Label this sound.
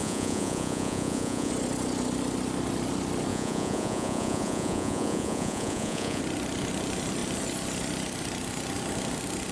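boat engine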